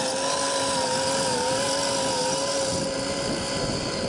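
A Caterpillar 953C track loader running and driving away, with a steady whine that wavers slightly in pitch over the engine's low rumble.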